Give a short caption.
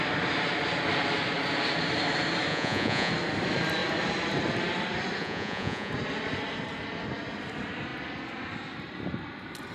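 British Airways Airbus A321 jet on landing approach passing low overhead.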